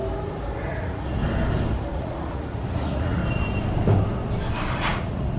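Oriental magpie robin giving thin, high whistles that fall in pitch: a doubled one about one and a half seconds in and another a little past the middle. A low, steady background rumble runs beneath.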